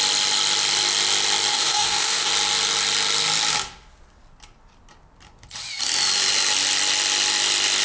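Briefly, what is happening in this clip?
Ryobi RID1801M 18 V cordless impact driver hammering three 6 x 100 mm wood screws into a timber beam, one after another.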